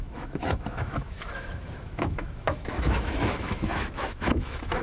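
Hands pressing and smoothing a sheet of EVA foam decking down onto a boat floor: irregular light taps and rubbing, over a low rumble of wind on the microphone.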